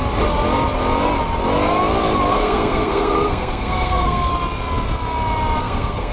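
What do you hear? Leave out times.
Can-Am Renegade 1000 XXC ATV's V-twin engine pulling hard as the quad gathers speed on a dirt trail. Its pitch rises and falls several times with the throttle, over a steady low rumble.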